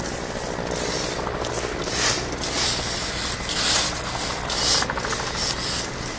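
Firefighters working a hose through burning, smoky undergrowth: irregular rustling and scraping of brush and gear over a steady low rumble, with bursts of hiss.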